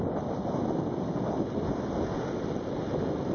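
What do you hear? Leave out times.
Wind rushing over the microphone of a camera carried by a skier moving downhill: a steady, loud rushing noise with only brief dips.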